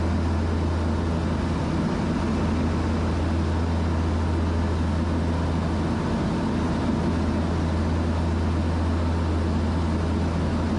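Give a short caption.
Steady low drone of a de Havilland Canada DHC-6 Twin Otter's twin turboprop engines and propellers, heard from inside the cabin.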